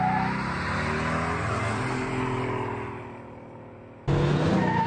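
1969 Buick GS 400's V8 revving hard as the car launches with its rear tyres spinning and smoking, fading as it pulls away. About four seconds in, another Buick burnout starts with a steady, high tyre squeal over the engine.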